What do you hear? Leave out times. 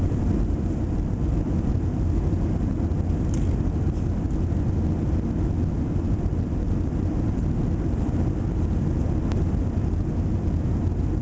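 Steady cabin rumble of a Boeing 737-800 airliner from its engines and the air around it, even and unbroken.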